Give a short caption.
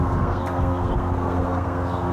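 A motor vehicle's engine running steadily with a low, even hum, over street traffic noise.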